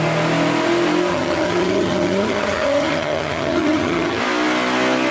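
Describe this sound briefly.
2008 Honda Civic Si's 2.0-litre i-VTEC four-cylinder on a wide-open-throttle dyno pull, revving steadily up from about 2,600 rpm to its 8,000 rpm limit.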